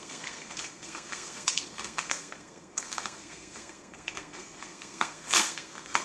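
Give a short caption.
Paper of an Amazon mailer envelope crinkling and rustling in irregular crackles as it is picked at and pulled open by hand.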